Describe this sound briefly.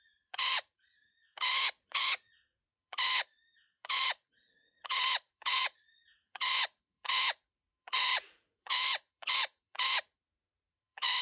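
Rainbow lorikeet with a broken lower beak screeching in distress.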